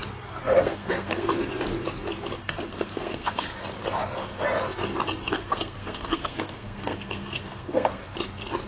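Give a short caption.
Close-up sounds of a person biting and chewing crispy batter-fried pork (guobaorou), a steady run of small crunches and crackles.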